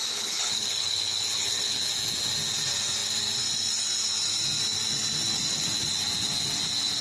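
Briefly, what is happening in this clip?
Hand-held electric angle grinder cutting a groove into a masonry block wall for electrical conduit, running continuously with a steady high whine.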